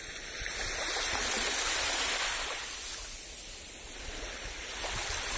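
Small waves of a calm sea washing onto a sandy beach: two gentle swells of surf noise, one about a second in and another near the end, with a lull between.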